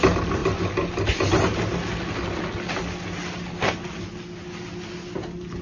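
Toilet paper being pulled off the roll of a wall-mounted Georgia-Pacific Compact dispenser: the paper rustles and the roll turns, loudest in the first two seconds and then easing off, with one sharp snap near four seconds in. A steady low hum sits underneath.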